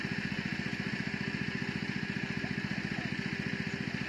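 A small engine running steadily at an even, fast chug, unchanging throughout.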